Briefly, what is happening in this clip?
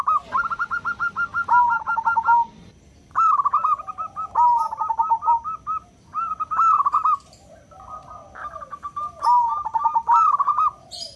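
Zebra doves (perkutut) singing.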